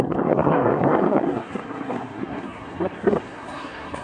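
City tram rolling past with a loud, even rumble that fades after about a second and a half into quieter street noise. Two short knocks come about three seconds in.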